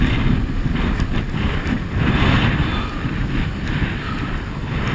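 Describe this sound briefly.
Wind buffeting the GoPro's microphone as a steady low rumble, with irregular rustling and scuffing of dry grass and stones as the climber scrambles up the slope on hands and feet.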